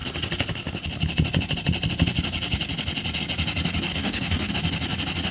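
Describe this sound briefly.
A bristle brush scrubbing a corroded electrical connector with rubbing alcohol: fast back-and-forth strokes in two spells.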